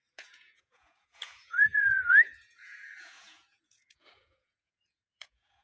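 Indian ringneck parrot giving one short wavering whistle that sweeps upward at the end, with a few soft clicks before and after it.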